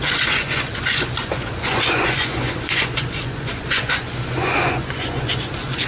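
Pen writing a word on a small paper planner label: short scratchy strokes with brief pauses between them.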